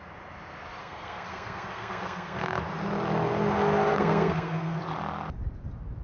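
BMW X6 M SUVs' twin-turbo V8 engines approaching and passing at speed on a racetrack, growing louder to a peak about three and a half seconds in. The sound cuts off suddenly near the end, leaving a low rumble.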